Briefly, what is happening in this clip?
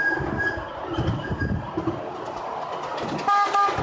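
5-inch gauge miniature railway train rolling along the track, its wheels knocking unevenly over the rail joints.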